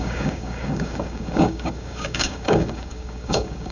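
Needle-nose pliers working the wire retainer spring on a refrigerator compressor's start device: a few faint metallic clicks and taps, the sharpest about two-thirds of the way in.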